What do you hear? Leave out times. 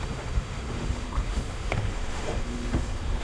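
Low, steady rumble of wind and water around a small fishing boat.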